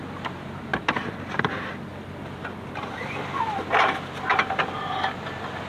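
Things being handled inside the back of a car: a few sharp knocks and clicks, then a louder run of scraping, knocking and squeaky rubbing about three and a half seconds in, over a steady hiss.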